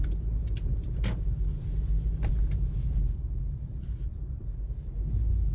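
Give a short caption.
Car driving, heard from inside the cabin: a steady low road rumble.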